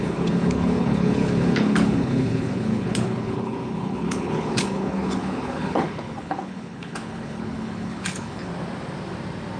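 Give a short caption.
Metal parts of a Yale doorknob lock clicking and tapping as it is taken apart by hand with a screwdriver, about eight sharp clicks.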